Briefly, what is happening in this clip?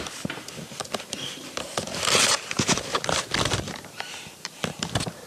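Camera handling noise: scattered clicks and knocks while the camera is moved about.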